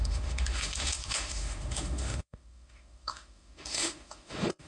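Crunching and chewing on something hard and brittle: a fast run of crisp crackles that cuts off suddenly about two and a half seconds in. After that it is much quieter, with a few short sounds and one sharp knock near the end.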